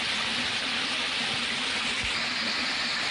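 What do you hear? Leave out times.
Steady rush of a waterfall's falling water.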